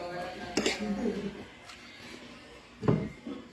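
Spoon clinking against a plate while eating, with sharp clinks about half a second in and a heavier knock near the end.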